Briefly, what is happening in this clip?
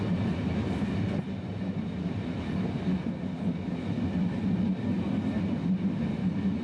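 A train running at speed, its carriage wheels clattering over the rail joints, heard from an open carriage window.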